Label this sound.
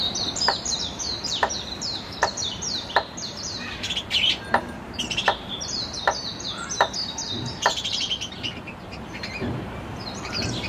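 budgerigar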